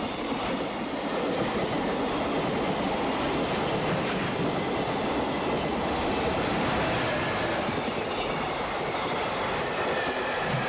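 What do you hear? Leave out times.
Long container freight train's flat wagons passing at speed, a loud, steady rush of steel wheels on rail.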